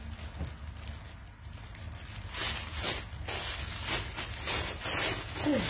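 A clear plastic garment bag crinkling and rustling in a run of bursts, starting about halfway in, as a piece of clothing is pulled out of it.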